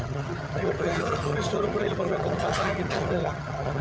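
A man talking, with other voices, over a steady low hum; a single sharp click about three seconds in.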